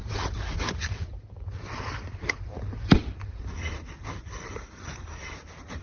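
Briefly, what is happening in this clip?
Small axe splitting dry spruce.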